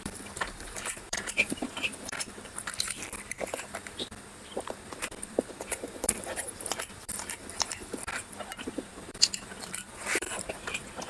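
Close-miked wet eating sounds, heard as irregular soft smacks and clicks: fingers squishing biryani rice and chicken curry together, and chewing.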